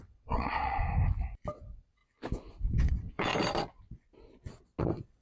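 Table-setting handling sounds: a few knocks and rustles, with a sharp clink a little past halfway as a knife and fork are set down on a wooden table.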